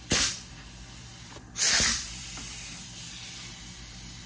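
Pneumatic hog ring gun firing twice, each shot a sharp hiss of air; the second comes about a second and a half after the first and lasts longer.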